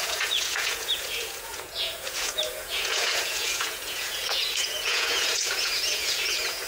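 Dry banana peels rustling and crackling as they are handled by hand on a sheet of iron, with birds chirping faintly.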